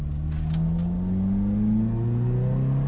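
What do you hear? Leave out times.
Opel Speedster's 2.2-litre 16-valve four-cylinder engine heard from inside the cabin while driving.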